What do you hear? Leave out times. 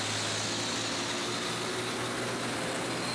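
Diesel engines of loaded heavy trucks pulling trailers, accelerating as they pull away; the engine note climbs steadily in pitch. The first is a Mitsubishi Fuso.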